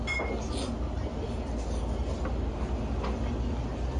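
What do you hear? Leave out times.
Steady low rumble of room background noise, with light scattered clicks of wooden chopsticks against a plate of grilled fish.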